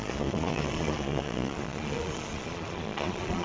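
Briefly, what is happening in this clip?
Passenger train running, heard from an open carriage window: a steady rumble with the wheels clacking irregularly over the rail joints.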